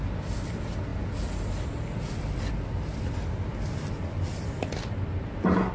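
Sugar spooned into a plastic blender jar over cut cucumber and apple: faint soft sprinkling and scraping strokes, with a brief thump near the end.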